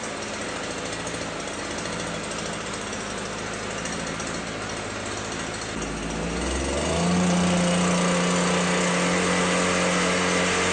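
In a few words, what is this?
brushcutter engine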